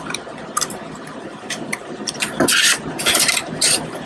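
Paper bills and a plastic cash envelope in a ring binder being handled. It is soft at first; about two and a half seconds in comes one sharp click, then about a second of crinkly rustling as the envelope is opened and bills are put in.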